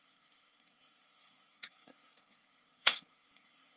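Computer keyboard keystrokes: scattered, irregular key clicks, with a louder click about three seconds in.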